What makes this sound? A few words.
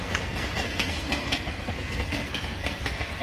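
passenger train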